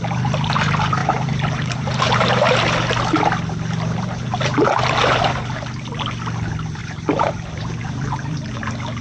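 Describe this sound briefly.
A hand-held stone striking a seashell against rock to crack it open.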